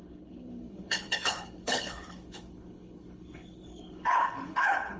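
A dog barking three times in quick succession near the end, about half a second apart. A few short clatters come about a second in.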